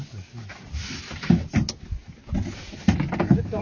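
Low voices in the background, broken by several sharp knocks or clicks: two about one and a half seconds in, two more after three seconds.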